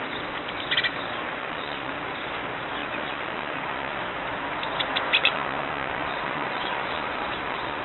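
Eurasian blue tit giving short high call notes, a quick run of three about half a second in and a cluster of short notes just past halfway, over a steady hiss.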